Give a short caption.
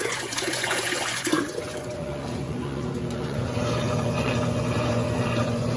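Brastemp Total 9 kg top-load washer in its spin.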